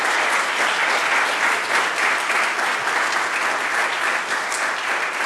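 A congregation applauding steadily, many hands clapping at once.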